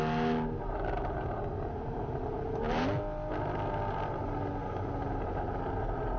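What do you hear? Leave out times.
2016 Porsche Cayman's six-cylinder engine under hard driving, heard through a Soul Performance aftermarket exhaust with the active exhaust open.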